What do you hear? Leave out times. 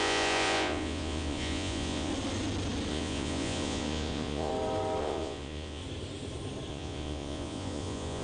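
Diesel freight locomotive's air horn sounding for a grade crossing: five chord blasts, the first long and the fourth the loudest. A steady low rumble of the approaching train runs beneath.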